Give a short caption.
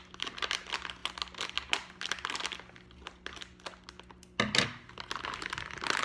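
Shiny plastic toy blind-bag pouch crinkling and crackling as it is handled and cut open with scissors.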